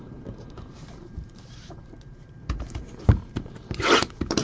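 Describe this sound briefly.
Cardboard trading-card hobby boxes handled on a table: irregular knocks, taps and clicks as the boxes and their lids are opened, moved and set down.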